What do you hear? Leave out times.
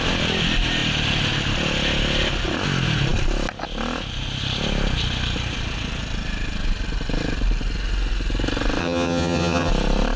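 Dirt bike engine ridden on a dirt track, the revs rising and falling several times as the rider opens and closes the throttle, with wind on the microphone and rattling from the bike.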